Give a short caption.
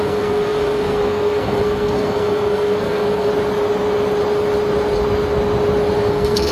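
Steady hum of unloading machinery holding one constant mid-pitched tone, over an even rushing noise of alluvial sand draining through an opening in a barge hold's steel floor. A few faint ticks.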